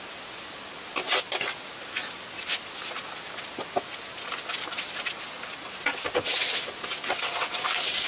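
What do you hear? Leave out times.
Scattered clicks, knocks and rubbing or sliding noises of painting supplies being handled and set down on a wooden tabletop.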